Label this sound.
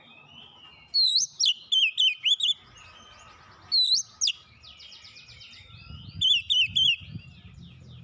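magpie-robin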